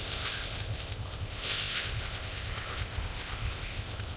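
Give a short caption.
Eggs and bacon sizzling on the grill of a small wood-burning camp stove.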